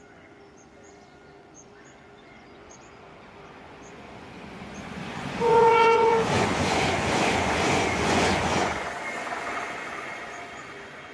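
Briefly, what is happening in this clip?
LNER Azuma high-speed train approaching and passing close by at speed.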